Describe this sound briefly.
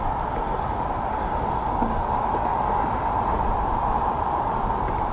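Steady, muffled outdoor background noise with no distinct events.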